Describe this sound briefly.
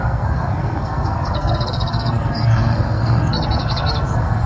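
A small bird singing.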